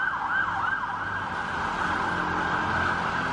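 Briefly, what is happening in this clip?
Emergency vehicle siren sounding a fast yelp, rapid up-and-down sweeps that carry on without a break, over city traffic.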